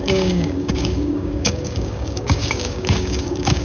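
Small hand hoe chopping into dry, clumpy soil to dig up potatoes: about five sharp, irregularly spaced strikes.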